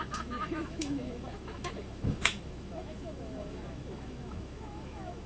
大坡池, Chihshang Township - under the trees
Many tourists under the trees, Very hot weather
Zoom H2n MS+ XY